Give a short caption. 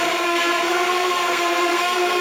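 Walkera F210 3D racing quadcopter's brushless motors and propellers whining steadily in flight, heard from a camera mounted on the quad.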